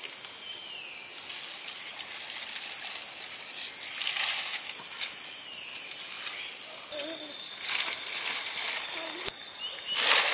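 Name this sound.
insects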